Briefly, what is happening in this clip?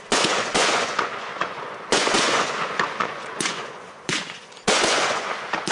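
Firework display: aerial shells bursting in the sky.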